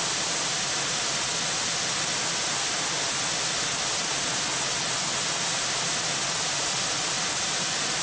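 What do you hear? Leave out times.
Steady hiss of static on the audio feed, unchanging, with no other sound standing out.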